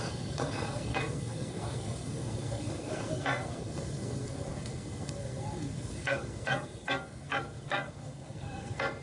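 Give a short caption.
Metal spatulas clattering and scraping on a large tawa griddle as chicken pieces sizzle in oil, with runs of rapid strokes and single knocks. A steady low hum runs underneath.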